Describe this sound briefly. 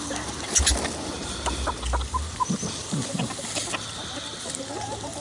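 Domestic turkeys giving soft clucks and short calls close by, with a few sharp clicks.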